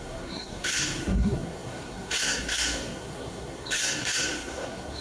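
Long hair rustling in several short swishes, mostly in close pairs, as hands run through it and toss it from side to side, with one soft low thump a little under one and a half seconds in.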